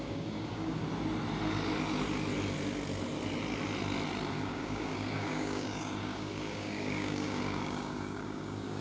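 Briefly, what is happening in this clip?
A pack of small-engine racing karts running hard in a race.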